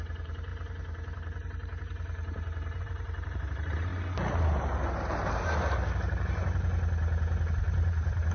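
2013 Can-Am Outlander 500 ATV engine running, then revving up about four and a half seconds in with a brief rush of noise, and running louder after that, as it sets off on a test of newly repaired front brakes.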